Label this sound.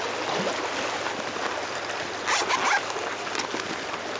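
zipper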